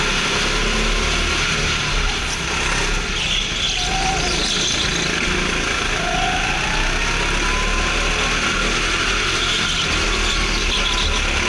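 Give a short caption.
Go-kart engine running under the driver's throttle, its pitch rising and falling again and again as the kart speeds up along the straights and slows for the corners.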